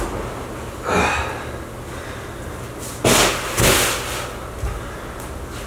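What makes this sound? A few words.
handling noise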